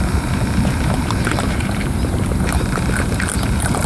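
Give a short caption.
Cats eating dry cat food from trays: faint scattered crunching and chewing clicks over a steady low background rumble.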